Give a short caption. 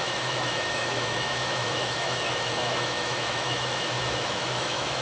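Steady machinery noise in the engineering spaces of a Knox-class frigate's steam plant: a constant rushing roar with a low hum and a steady high whine.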